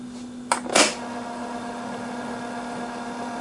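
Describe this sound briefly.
Plastic clicks and rattles as a cassette is loaded into a 1980s Fisher-Price toy cassette player and its door shut.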